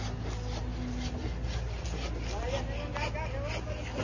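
A mini excavator's engine running steadily in the background, under a quick series of short scraping strokes, about three a second.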